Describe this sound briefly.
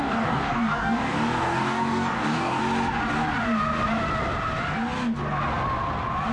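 LS V8 in a BMW E30, heard from inside the cabin, revving up and down repeatedly through drift transitions, with the tyres squealing almost without a break.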